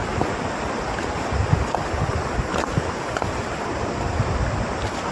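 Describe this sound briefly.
River water rushing and flowing steadily.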